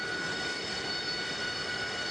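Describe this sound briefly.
AV-8B Harrier II's Rolls-Royce Pegasus turbofan running steadily at ground idle: a high whine of several tones over a constant rush of jet noise.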